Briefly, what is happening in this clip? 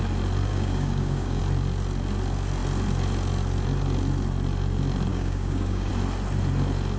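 Outboard motor of a small inflatable boat running under way with the rush of water from the wake.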